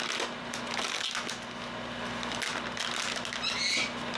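Resealable plastic bag of chopped walnuts crinkling and clicking as it is opened and handled. Near the end, nut pieces pour out of the bag into a plastic measuring cup with a short rattling rustle.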